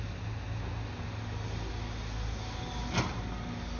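Diesel engine of a Cat hydraulic excavator running steadily, with one sharp knock a little over three seconds in.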